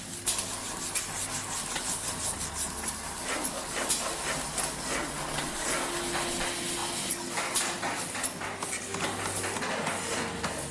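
Recorded workshop soundscape: dense, irregular tapping and clicking of hand tools on hard material, over a low steady hum, with a few faint held tones.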